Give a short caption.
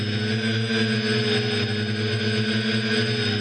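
Hobby quadcopter's electric motors and propellers humming steadily over a hiss, heard loud and close from a camera mounted on the craft.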